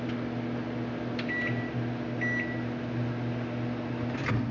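Microwave oven running with a steady hum while defrosting frozen pastry wrappers, with two short beeps about a second apart. Near the end a sharp click as the door is opened, and the hum stops.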